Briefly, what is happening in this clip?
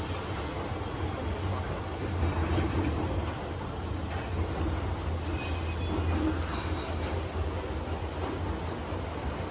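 Inside a running MTR M-train car.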